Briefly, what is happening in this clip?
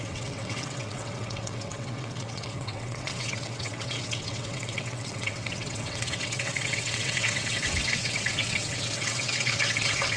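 Flour-dusted shrimp deep-frying in hot oil in a pot.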